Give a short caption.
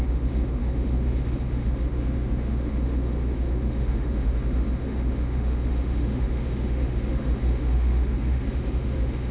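Car engine idling steadily, heard from inside the cabin as a low, even hum.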